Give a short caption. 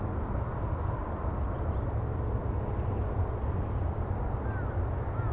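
Airbus A330 jet engines rumbling as the airliner rolls out on the runway after landing, slowly growing louder.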